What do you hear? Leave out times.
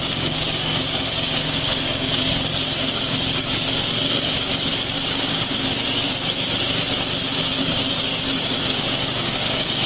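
Engine-driven dry-coffee huller running steadily under load while dried coffee is poured into its hopper and hulled: a steady engine drone with a strong high hiss over it.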